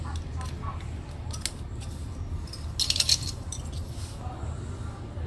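Small metal clicks, then a short metallic rattle about two and a half seconds in, as battery cable connectors and the steel battery shelves inside a 3 kVA UPS cabinet are handled, over a steady low hum.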